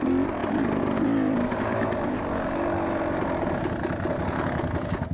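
Enduro dirt-bike engine revving under load, its pitch rising and falling, then dropping back to a slow, low chug near the end.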